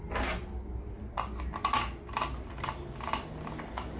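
Small screwdriver working the screws out of a clamp meter's plastic back cover: a string of light, uneven clicks and taps, about one or two a second.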